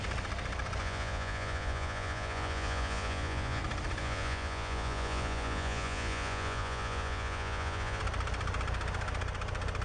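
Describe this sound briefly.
Heavy diesel engines of snowplough trucks and an excavator running together in a constant low drone.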